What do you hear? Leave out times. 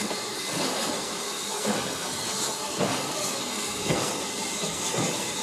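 BR Standard Class 9F steam locomotive No. 92214.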